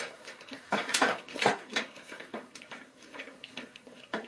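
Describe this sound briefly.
Small tools and hardware clicking and clinking as a small screw is driven with a screwdriver into a nut held in pliers on a carbon fibre bracket.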